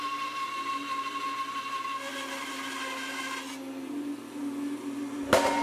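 Woodworking power tool running with a steady whine. About five and a half seconds in there is a sudden loud knock.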